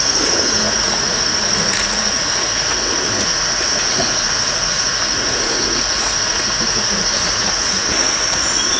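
Steady high-pitched drone of insects over a faint steady hum, with a brief low sound just at the start.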